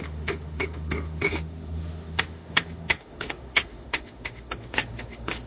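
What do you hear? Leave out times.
Small pointed hammer picking and tapping at soft, failing mortar in brick joints, raking it out so the wall can be repointed.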